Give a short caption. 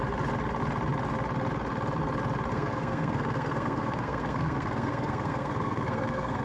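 1962 Nuffield 460 tractor's four-cylinder diesel engine idling steadily.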